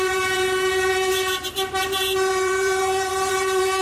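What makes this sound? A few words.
horn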